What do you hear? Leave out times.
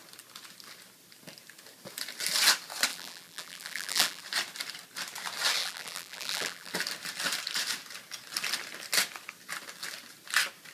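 Gift-wrapping paper being torn and crumpled by hand as a present is unwrapped.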